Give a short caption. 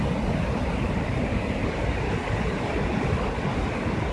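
Steady rushing of water as the reservoir overflows the spillway of a masonry stone arch dam and tumbles over its apron into a rocky riverbed. Its hiss brightens or dulls abruptly a few times.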